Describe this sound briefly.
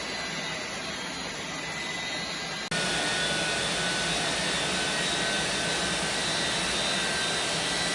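Westinghouse J34 turbojet engine running steadily: a loud rushing exhaust noise with a high turbine whine.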